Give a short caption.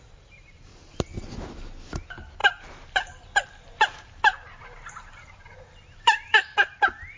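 Loud, close turkey yelps.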